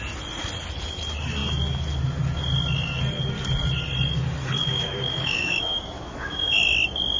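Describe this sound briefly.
Insect chirping, most likely a cricket.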